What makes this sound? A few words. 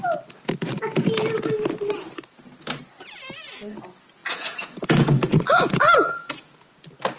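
children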